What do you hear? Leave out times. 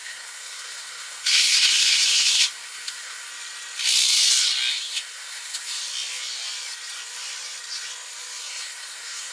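Metal spinning on an Oliver No. 20 lathe: a hand-held spinning tool rubs and scrapes against a thin brass blank turning on a wooden form, over the lathe's steady whine.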